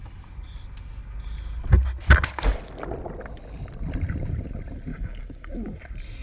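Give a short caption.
A low rumble on the boat.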